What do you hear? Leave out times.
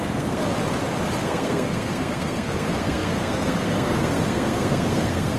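Steady roar of giant ocean waves breaking, a dense rushing wash of surf noise.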